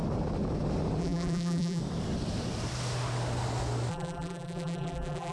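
Boat engine running steadily under wind noise on the microphone and the wash of the sea; its note drops about one and a half seconds in as the engine is throttled back.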